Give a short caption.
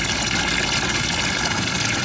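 Water running steadily into a shallow plastic tub, a continuous gushing hiss that holds one level throughout.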